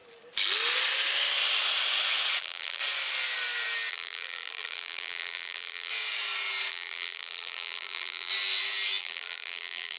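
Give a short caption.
Angle grinder with an abrasive cut-off disc cutting through the steel shell of a refrigerator compressor.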